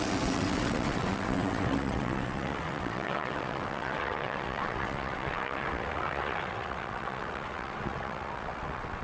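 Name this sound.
freight train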